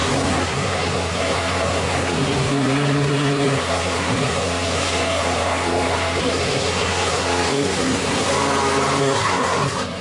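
Vacuum excavation truck running steadily: a loud, continuous engine drone with a constant low hum, its tone swelling and easing slightly.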